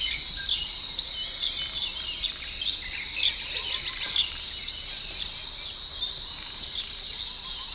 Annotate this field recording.
Early morning, Bird calls, Croak sounds, Insects sounds